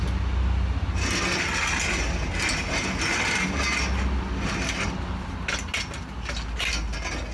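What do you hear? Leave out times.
Metal-framed folding chair being moved and handled on a concrete patio: irregular scraping and rattling of the frame.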